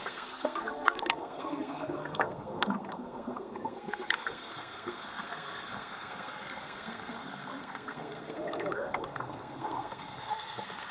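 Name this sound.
scuba bubbles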